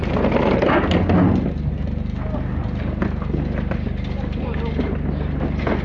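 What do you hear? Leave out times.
Large sheet-metal sliding barn door being pushed and bent back by hand: scattered knocks and clanks of the metal.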